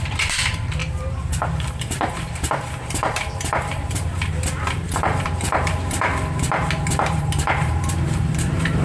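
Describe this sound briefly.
Pump of an Estrella Parco footpump airgun being worked to charge it with air after the pump was rebuilt.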